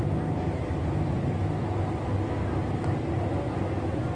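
Steady street-market background noise: a constant low rumble of nearby road traffic and general hubbub.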